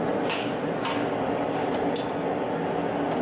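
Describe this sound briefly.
Forged mild-steel hooks and blacksmith's tongs set down on a steel anvil face, making about half a dozen light metallic clinks, some briefly ringing. A steady hum runs underneath throughout.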